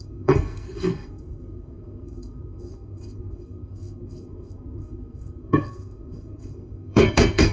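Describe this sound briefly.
Wooden spatula knocking against a wok while stir-fried noodles are tossed.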